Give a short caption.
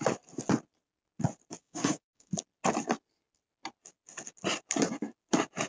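Packing tape and cardboard flaps of a postal box being picked at and torn open by hand: a series of short, scratchy crackles at irregular intervals.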